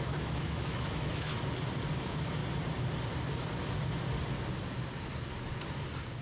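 A vehicle engine idling with a steady low hum, with a single light clatter about one and a half seconds in.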